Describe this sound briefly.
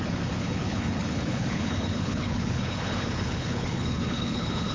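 Diesel locomotive of an approaching BNSF freight train running with a steady low rumble that grows slightly louder as it nears.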